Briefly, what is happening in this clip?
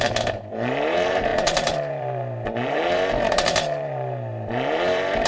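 Hyundai Elantra N's 2.0-litre four-cylinder turbo engine, breathing through a tuned aftermarket exhaust, fires up and settles to a lumpy idle.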